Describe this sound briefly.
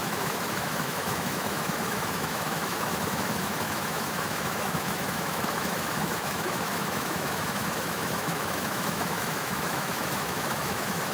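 Water of an icicle-hung, partly frozen river running steadily, an even rushing sound.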